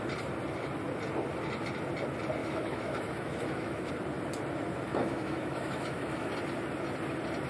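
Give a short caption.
Ferry's diesel engines running steadily, a continuous low rumble heard from on board.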